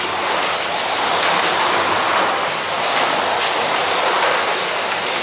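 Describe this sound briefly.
Slot cars racing on a multi-lane track: a steady whirring hiss from the small electric motors and the cars running along the slotted track, swelling and fading as the cars come past.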